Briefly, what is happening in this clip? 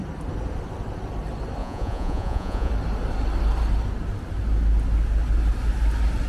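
Low rumble of city background noise, the kind of sound road traffic makes.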